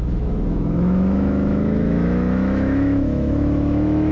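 Car engine accelerating hard under full throttle, recorded inside the cabin, its note climbing steadily in pitch as the car gains speed, with a brief dip about three seconds in before it keeps rising.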